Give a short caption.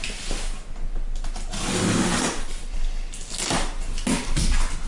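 A cardboard shipping case being cut and opened with a box cutter: a run of scraping, rustling and tearing strokes as the packing tape is slit and the flaps are pulled back.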